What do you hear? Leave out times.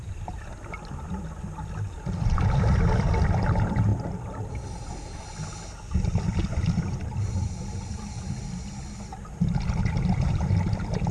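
Scuba breathing through a regulator, recorded underwater through a camera housing.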